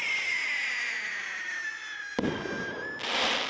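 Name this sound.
firework cake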